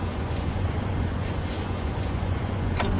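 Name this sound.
view camera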